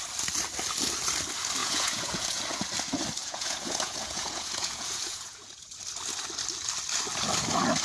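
Water splashing and sloshing as two dogs, a German Shepherd and an American Staffordshire Terrier, run and wrestle through shallow water. The splashing eases briefly a little past the middle, then picks up again.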